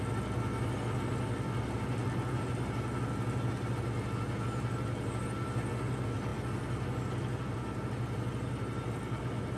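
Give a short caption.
Tractor engine under load driving a super seeder, a PTO-driven rotary tiller and seed drill, as it chops and buries rice stubble while sowing.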